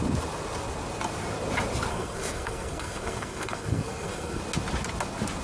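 Scattered light clicks and taps of hands fitting a plastic spigot and its washers through the wall of a plastic bucket, with a couple of dull knocks against the bucket.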